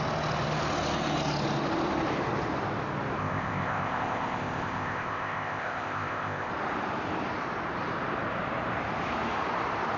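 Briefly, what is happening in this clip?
Road traffic on a highway bridge, cars passing with a steady rush of tyres and engines, while an electric light-metro train goes by beyond them.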